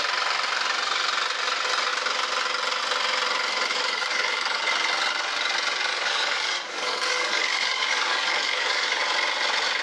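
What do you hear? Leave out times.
Bench power saw running and cutting through a model jet's wing panel.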